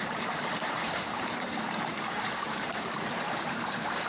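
Lake water lapping and trickling steadily, with a few faint drips and plinks.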